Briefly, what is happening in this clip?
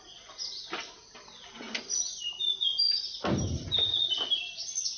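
Small birds chirping, short high falling calls repeating again and again, over scattered knocks and clatters as a wooden slatted crate is lifted and moved.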